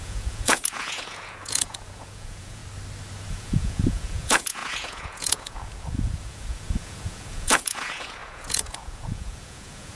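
Ruger Single Six .22 LR revolver fired three times, about three to four seconds apart. Each sharp shot is followed about a second later by a much fainter crack.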